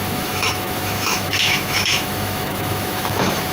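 Several faint, irregular light clicks of a spoon tapping against a jar as brown sugar is scooped out.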